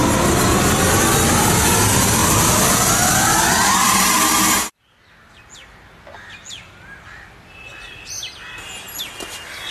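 A loud dramatic swell with a tone rising steadily in pitch over a dense low rumble, a horror-score riser, cut off abruptly about four and a half seconds in. It is followed by quiet outdoor ambience with birds chirping here and there.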